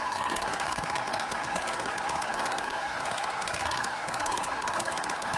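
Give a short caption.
Southwestern Industries Trak K3 CNC knee mill running a circle-pocket program: a steady whine of the spindle and X/Y axis drives.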